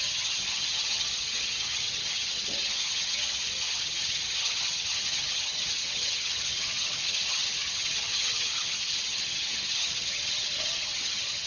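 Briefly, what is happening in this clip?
Steady hiss with a low hum underneath, and a few faint taps of a knife on a cutting board as an onion is cut.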